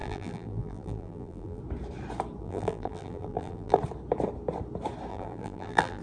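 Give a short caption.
Spatula scraping and tapping inside a plastic whipped-topping tub: a scatter of light scrapes and sharp clicks.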